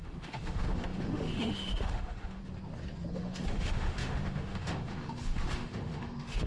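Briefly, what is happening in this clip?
Racing pigeons cooing in a loft, with several sharp knocks and thumps among the cooing.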